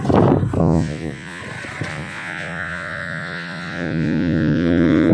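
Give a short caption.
Motorcycle ride.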